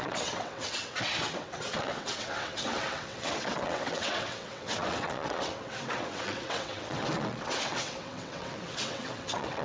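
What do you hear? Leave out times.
A large knife chopping into coconuts.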